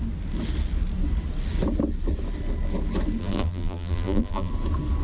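Wind buffeting the action camera's microphone: a dense, steady low rumble, with scattered short knocks from about one and a half seconds in.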